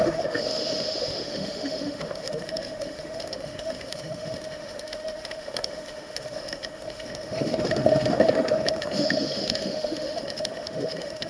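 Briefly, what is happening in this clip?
Scuba diver breathing through a regulator underwater.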